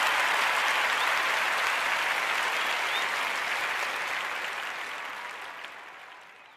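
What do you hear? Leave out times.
Large crowd applauding.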